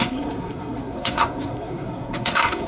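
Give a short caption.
Knife cutting butcher's twine off a smoked rib roast.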